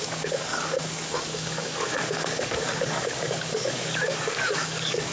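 Male lions lapping water, a quick soft run of laps, about three a second.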